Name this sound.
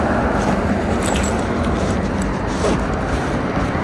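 street traffic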